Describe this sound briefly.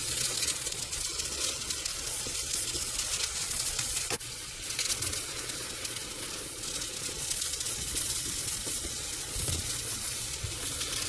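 Carrot-and-egg omelette mixture sizzling in oil in a flat nonstick pan, a steady crackling hiss. A few sharp clicks and scrapes of plastic spatulas against the pan stand out.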